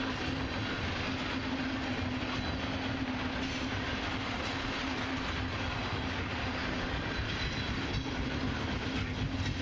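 Loaded tank cars of a long freight train rolling steadily past, with a continuous rumble and clickety-clack of wheels over the rails.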